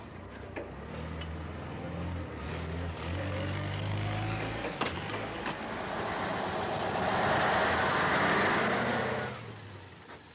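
A vehicle engine running steadily, with a loud burst of noise about seven seconds in and a whine falling in pitch as it dies away near the end.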